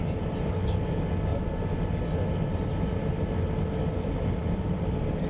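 Airbus A320 cabin noise on final approach: a steady roar of engines and airflow with a steady hum running through it.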